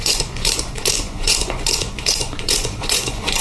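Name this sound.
ratchet wrench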